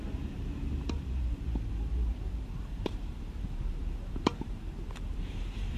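A tennis ball knocking sharply several times as it bounces on the hard court and is hit by the racket, the loudest knock about four seconds in, over a steady low rumble.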